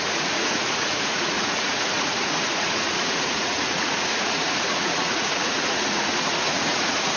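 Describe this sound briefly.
Waterfall pouring down a rock face, a steady rushing and splashing of falling water that does not change throughout.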